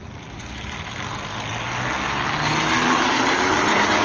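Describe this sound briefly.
Motor and gear drive of an HO scale Hobbytown power chassis running on track.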